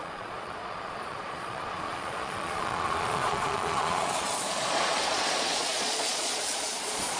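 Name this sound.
freight train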